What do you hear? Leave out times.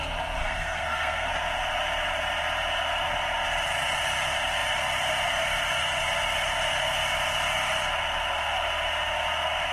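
Fire hose nozzle spraying water, a loud steady hiss.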